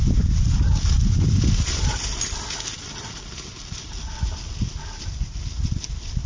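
Wind rumbling and buffeting on the microphone, easing off about one and a half seconds in to a quieter breeze.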